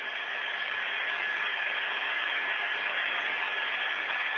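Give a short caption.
Steady hiss of an open air-to-ground radio link between transmissions.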